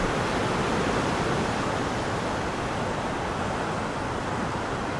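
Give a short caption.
Steady rush of surf breaking along the shore, mixed with wind.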